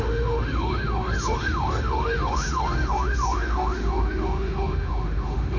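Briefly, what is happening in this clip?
An emergency-vehicle siren on a fast yelp.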